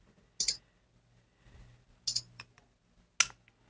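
A few short, scattered clicks at a computer as screen sharing of a presentation is started. There is a pair of clicks early, a small cluster in the middle, and the loudest single click near the end.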